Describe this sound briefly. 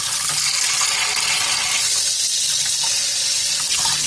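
Dishes being washed at a sink: a tap runs steadily with occasional knocks of dishes.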